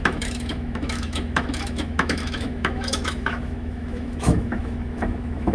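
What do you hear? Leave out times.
Rapid, irregular metallic clicks and taps at a treadmill's front drive pulley while the motor's belt-tension bolt is tightened with an Allen key, over a steady low hum.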